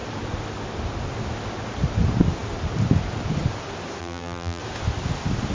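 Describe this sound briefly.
Wind blowing outdoors and buffeting the microphone.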